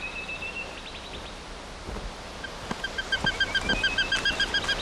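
Eagle calls: a thin, slightly rising whistle, then a fast run of high, piping notes, about five or six a second, growing louder.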